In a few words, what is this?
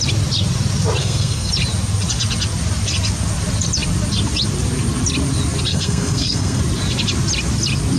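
animal calls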